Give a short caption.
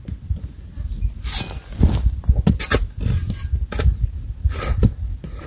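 Pickaxes striking and chopping into dry, stony earth, with clods and loose dirt scraping and falling. The blows come irregularly, in clusters, with a lull late on.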